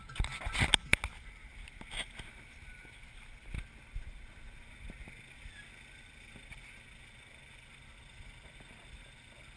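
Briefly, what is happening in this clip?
Off-road truck driving slowly along a rough dirt trail: a steady low rumble.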